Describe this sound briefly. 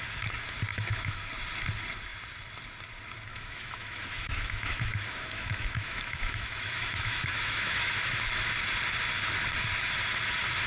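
Steady hiss of snow sliding under a rider descending through powder, with wind buffeting the microphone in low, rumbling gusts.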